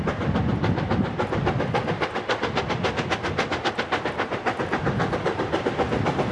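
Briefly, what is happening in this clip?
ALCO 2-8-0 Consolidation steam locomotive pulling a freight train.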